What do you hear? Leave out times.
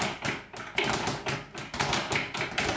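A speed bag punched in fast runs by a gloved boxer, the bag rebounding off its overhead platform in a rapid, continuous stream of thuds and taps.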